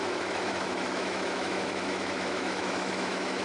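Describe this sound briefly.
Steady background hum and hiss, even throughout, of the kind a running fan or air-conditioning motor makes in a small room; no other sound stands out.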